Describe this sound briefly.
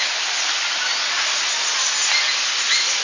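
Steady outdoor background hiss with a few faint, brief chirps scattered through it.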